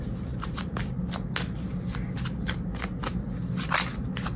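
A deck of tarot cards being shuffled, a quick run of light flicking and riffling clicks. There is a sharper snap about one and a half seconds in and a louder one near the end.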